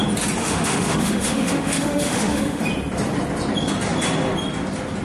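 A moving car heard from inside the cabin: steady road and engine noise with a low hum, and many irregular clicks over it.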